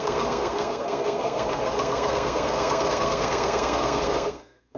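Pfaff computerized sewing machine stitching a curved patchwork seam at a steady fast pace, then stopping suddenly about four and a half seconds in.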